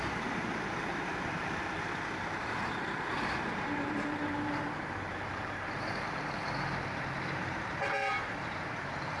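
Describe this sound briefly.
Heavy diesel trucks, tractor units and a dump truck, driving past one after another with their engines running.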